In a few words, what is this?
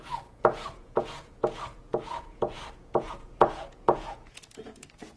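pot sliding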